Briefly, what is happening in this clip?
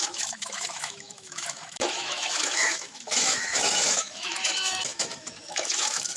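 Steel utensils clinking and scraping against each other as they are scrubbed by hand, with water poured and splashing as they are rinsed.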